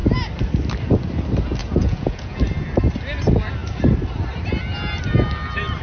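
Outdoor beach ambience: distant voices of people talking and calling out, over a run of irregular low thumps.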